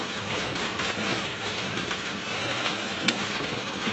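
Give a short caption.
Steady, even rushing noise, much like heavy rain, with a few faint knocks.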